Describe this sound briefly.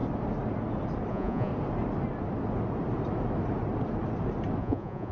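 Steady rushing cabin noise of an Airbus A350-900 airliner in cruise, heard from inside the cabin, with a few faint light clicks over it.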